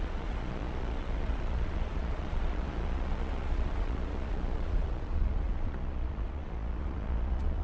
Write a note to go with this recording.
One of a series of sounds collected as part of an MA research project exploring phenomenological approaches to thinking about the aesthetics and stewardship of public space. Deptford Creek - a narrow, sheltered waterway; an inlet and offshoot of London's snaking River Thames - is one of the most biodiverse landscapes for its size in the city, and part of the dwindling 2% of Thames’ tidal river edges to remain natural and undeveloped – a crucial habitat for London’s at-risk wildlife.